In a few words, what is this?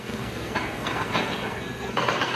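heavy machinery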